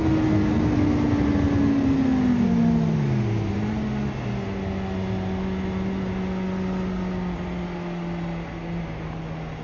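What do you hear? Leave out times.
Onboard sound of a BMW S1000RR inline-four sportbike engine under full throttle.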